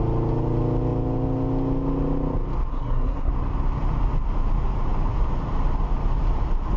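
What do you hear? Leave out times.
Subaru BRZ's 2.0-litre flat-four engine, heard from inside the cabin, accelerating hard with a rising pitch.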